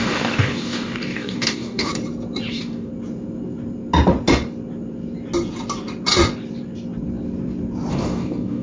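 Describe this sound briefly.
Sharp clinks of utensils and a bowl against a stainless steel pot.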